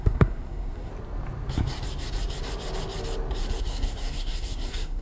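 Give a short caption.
A stiff-bristled stencil brush rubs paint through a plastic stencil onto a small wooden sign.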